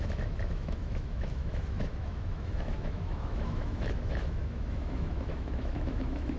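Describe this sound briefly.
Electric kick scooter's small hard wheels rolling over a paving-block street: a steady deep rumble with scattered rattling clicks.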